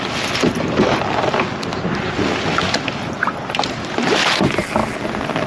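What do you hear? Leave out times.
Old Town Sportsman 106 kayak on moving water: splashing and sloshing with scattered sharp knocks and clunks.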